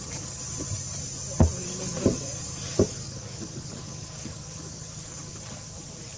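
Steady outdoor background hiss and low rumble, with four short sharp knocks: three close together in the first half and one near the end.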